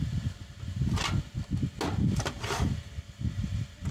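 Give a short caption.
Hands handling and pressing down on a plastic WiFi modem case.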